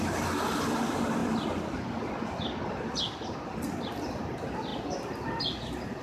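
Street ambience: a steady rumble of traffic, with short, high bird chirps repeating over it.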